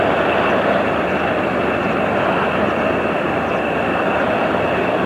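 Steady running drone of a passing inland motor cargo barge, its engine mixed with the wash of water along the hull.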